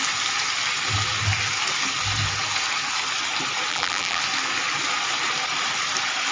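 Watery masala gravy with stuffed brinjals heating on high flame in a nonstick pan, giving a steady sizzling hiss as it comes up to the boil, while a spatula is pushed through it. A couple of soft low bumps come about a second and two seconds in.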